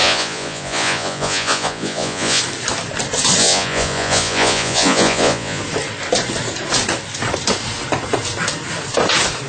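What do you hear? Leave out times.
Belgian Malinois puppy scrambling after and tugging at a bite pillow on a hard kitchen floor: an irregular run of claw clicks, scuffs and knocks.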